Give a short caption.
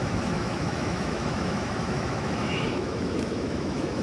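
Steady rushing outdoor ambience, an even noise at a constant level with a faint steady high whine above it.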